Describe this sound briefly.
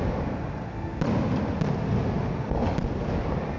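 Aerial fireworks shells bursting in quick succession.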